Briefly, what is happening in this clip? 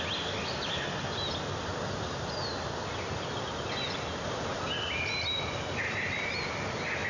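Steady rush of a waterfall with many birds singing over it: short chirps and a few held whistling notes throughout.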